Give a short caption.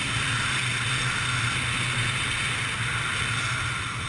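Motorcycle at speed on the open road: loud wind rush over the camera, with the engine running steadily underneath.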